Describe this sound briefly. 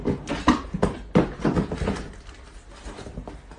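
Small cardboard boxes being handled and packed into a cardboard carton: irregular knocks, scrapes and rustles of cardboard.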